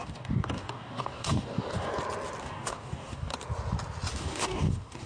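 Cap being twisted off a plastic motor-oil bottle and the seal in its neck picked off with gloved fingers: a run of small plastic clicks, taps and crinkles.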